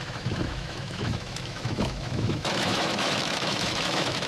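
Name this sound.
rain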